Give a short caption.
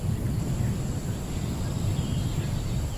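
Edited jungle-ruins ambience.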